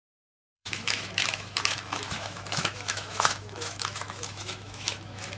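Magazine pages being crumpled up by hand: a dense run of paper crinkling and crackling that starts about a second in.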